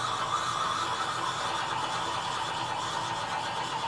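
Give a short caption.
Steady rushing hiss of a Bunsen burner flame heating a test tube inside a running fume hood.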